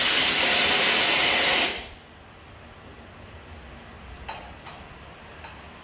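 A loud burst of hissing air that lasts about three seconds and cuts off, followed by two or three light clicks.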